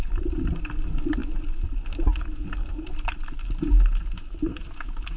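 Muffled underwater ambience picked up by a submerged camera: a steady low rumble with scattered faint clicks and pops throughout.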